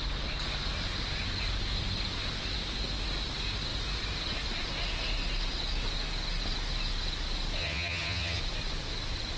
桃米溪, Puli Township - Frog sounds
Frog sounds, Next to the stream
Puli Township, Nantou County, Taiwan